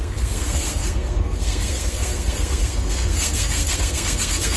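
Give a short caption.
A hairdresser's fingers vigorously scrubbing a heavily lathered scalp and hair: a continuous wet rubbing of shampoo foam over a steady low rumble.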